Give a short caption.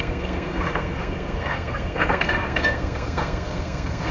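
Diesel engine of a log-laden truck running with a steady low drone while the truck is bogged in mud.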